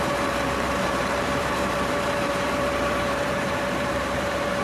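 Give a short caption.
1993 Sanden 851 six-colour web press running: a steady mechanical drone with a constant whine on top.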